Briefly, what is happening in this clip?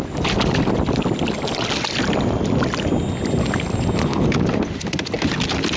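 Wind buffeting the microphone and water moving around a sit-on kayak on choppy salt water, with scattered sharp clicks and knocks.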